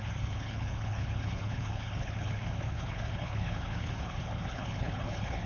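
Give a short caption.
Heavy diesel tow truck engine idling steadily, a constant low rumble with no change in speed.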